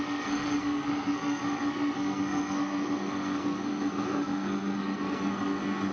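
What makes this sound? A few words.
jet engine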